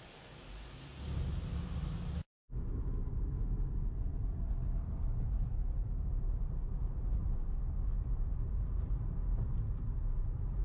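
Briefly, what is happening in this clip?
Car driving.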